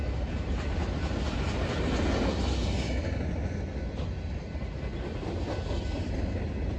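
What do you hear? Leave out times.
Loaded Union Pacific freight cars (tank cars, boxcars and covered hoppers) rolling past on the rails: a loud, steady rumble of steel wheels. It swells a few times as individual cars and trucks go by.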